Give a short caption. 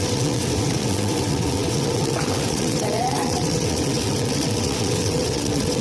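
Shredded chicken and vegetables sizzling steadily as they are stir-fried in a pan, stirred with a plastic spatula.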